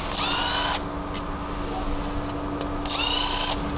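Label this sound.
cordless ratchet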